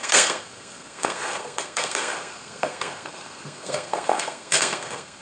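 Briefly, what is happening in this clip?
Hands handling a K20A2 engine wiring harness and a loose length of plastic-insulated wire on a tabletop: irregular rustling with scattered sharp clicks as the wire is pulled along and pressed against the bundle.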